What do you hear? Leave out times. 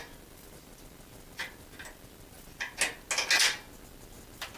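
Metallic clinks and rattles from a bicycle's rear wheel and hub parts being handled and fitted in a repair stand.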